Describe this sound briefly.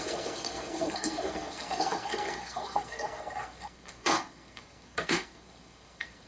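Water pouring into a container in two spells.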